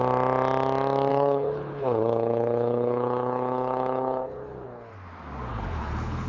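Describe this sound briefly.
Sports coupe's flat-four engine through a COBB titanium cat-back exhaust, accelerating hard.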